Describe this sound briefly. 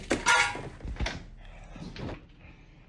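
Wooden doors being handled and opened: a string of sharp knocks and bangs.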